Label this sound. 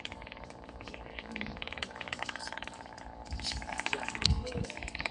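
RC car engine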